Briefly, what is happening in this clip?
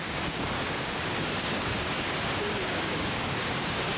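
Loud, steady hiss of static noise on the recording.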